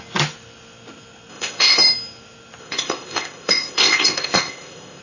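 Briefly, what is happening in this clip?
Small ceramic ramekins and glass kitchen containers clinking as they are handled and set down: several separate clinks, each with a short ring.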